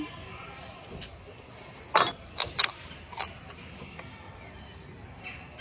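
A steady high trill of crickets and other insects, with a short low hum at the start and a quick run of three or four sharp clicks about two seconds in, the first the loudest.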